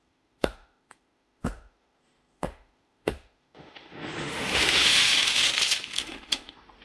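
Four sharp knocks about a second apart, then gravel poured out of a bag onto a pile of stones: a long rattling rush that builds, peaks and tails off into a few scattered clicks of settling stones.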